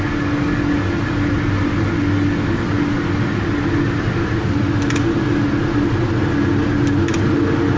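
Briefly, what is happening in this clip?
Diesel freight locomotive running and pulling its train, a steady droning hum that grows louder as it draws closer, heard through a window pane.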